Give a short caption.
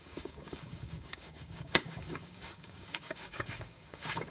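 A cloth rubbing polish onto a chrome bicycle seat post, with faint rustling and small clicks.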